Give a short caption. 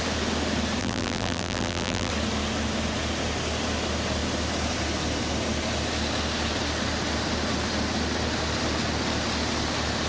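Dasmesh thresher running steadily under load, driven by an old Massey Ferguson tractor, as crop is fed through it. A continuous dense rushing whir from the drum and fan sits over the tractor engine's low, even hum.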